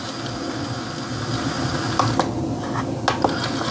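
Panasonic RQ-NX60V personal cassette player rewinding a tape, a faint, very quiet whir of the tape mechanism. In the second half come several light clicks as the mechanism switches from rewind to play.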